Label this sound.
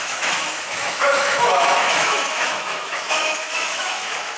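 human voice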